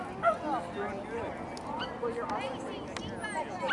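A dog yipping and whining in short, high, rising and falling cries, the loudest near the start, with people talking in the background.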